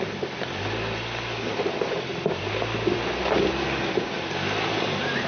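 Ford Bronco's engine running at low speed as it crawls over a dirt trail, with scattered clicks and knocks from the tyres and chassis.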